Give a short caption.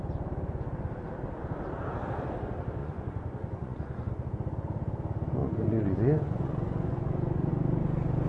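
Honda Wave 125's single-cylinder four-stroke engine running as the motorbike rides through town traffic, with wind and road noise.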